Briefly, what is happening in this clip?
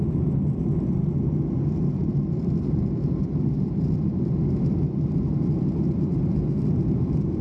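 Steady low cabin roar of a Boeing 737-800 airliner in cruise, heard inside the passenger cabin, even in level throughout.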